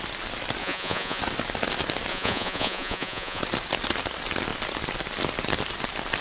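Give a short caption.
Heavy rain falling on an umbrella held overhead: a dense steady hiss of rain with many separate drops striking, swelling a little now and then.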